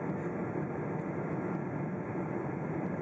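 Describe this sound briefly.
Steady roar of a Boeing 777-300ER's GE90 engines and rushing air, heard from inside the passenger cabin during the approach.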